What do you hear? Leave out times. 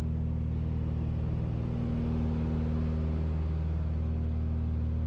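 Cabin drone of a Britten-Norman Islander in cruise, its twin Lycoming O-540 piston engines and propellers running steadily.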